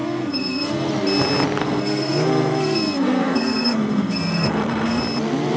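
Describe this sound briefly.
Racing quadcopter's brushless motors (2206 2000 kV T-Motors spinning 6-inch bi-blade props) whining, the pitch rising and falling as the throttle changes.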